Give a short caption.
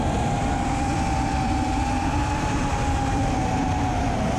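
FPV racing quadcopter's brushless motors whining steadily over heavy rushing wind and prop noise.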